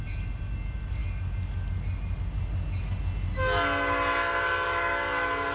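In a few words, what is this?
train horn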